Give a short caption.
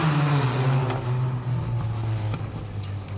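Fiat 126p's small two-cylinder engine revved hard and backed off again and again as the car is thrown round a loose gravel course.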